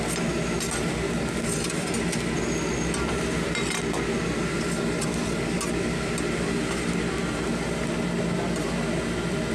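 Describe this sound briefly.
Metal spatulas scraping and clacking on a flat steel griddle as fried rice is stir-fried, with many short sharp clicks over steady sizzling from the hot plate.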